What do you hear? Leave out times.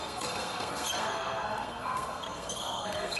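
Badminton doubles rally: sharp racket strikes on the shuttlecock and short squeaks of shoes on the court floor, echoing in a large hall over a background of distant voices.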